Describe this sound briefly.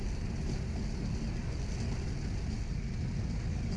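A DN iceboat sailing fast on clear lake ice: a steady, loud rumble and rush of the steel runners on the ice and of wind over the boat.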